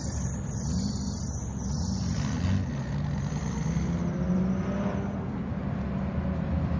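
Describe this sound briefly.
Car engine running, its pitch rising and falling as the revs change.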